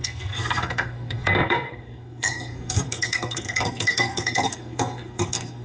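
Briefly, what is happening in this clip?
Kitchen clatter of a mug and containers being handled and set on a stone counter, over a low steady hum.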